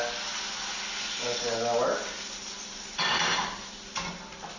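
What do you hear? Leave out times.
Food sizzling faintly in a frying pan on the stove.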